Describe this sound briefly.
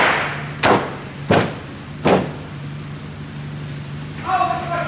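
Indistinct voices with several sharp knocks and slams, over a steady low hum.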